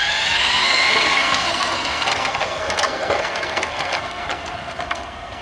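Playmobil battery-powered G-scale toy train passing close on its track: a pitched motor whine rising for about a second and a half, then a run of light clicks from the wheels on the rails, fading as the train moves away.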